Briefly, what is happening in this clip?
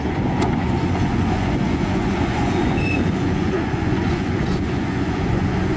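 Heavy diesel construction machinery working: a steady, loud engine drone.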